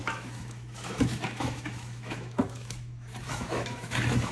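Cardboard box being handled and opened on a glass tabletop: a few dull knocks, then flaps and packing rustling, busier near the end. A low steady hum runs underneath.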